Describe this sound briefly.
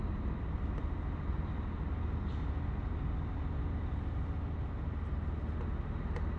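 A tractor-trailer truck's diesel engine running at low speed, heard from inside the cab while manoeuvring, with three short sharp hisses of compressed air, typical of the air brakes.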